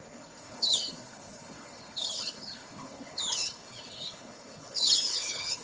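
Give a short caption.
A group of Asian small-clawed otters squealing.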